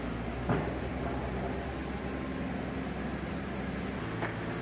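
Sawmill machinery running steadily, a droning hum with a low rumble that drops away about four seconds in. A sharp knock comes under a second in, and a smaller one near the end.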